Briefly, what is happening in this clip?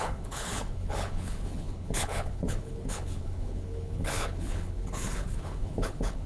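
Black felt-tip marker drawing on paper: a faint series of short scratching strokes as lines and symbols are drawn.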